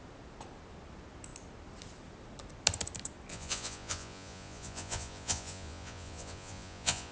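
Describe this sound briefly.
Typing on a computer keyboard.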